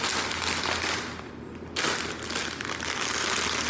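Clear plastic packaging bags crinkling as they are handled, a dense crackle of fine ticks. It dips briefly about a second in, then starts again suddenly, loudest just after one and a half seconds in.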